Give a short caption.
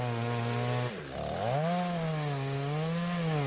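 Chainsaw cutting wood, its engine pitch sagging and rising again over and over as the chain bites and frees.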